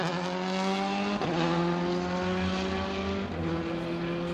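Citroën Xsara WRC's turbocharged four-cylinder engine accelerating hard up through the gears, its pitch climbing and then dropping at upshifts about one and a half seconds in and again near four seconds, growing fainter as the car pulls away. A single sharp crack comes near the end.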